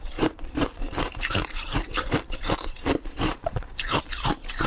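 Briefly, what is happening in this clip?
Thin, hollow cubes of clear ice being bitten, chewed and snapped apart.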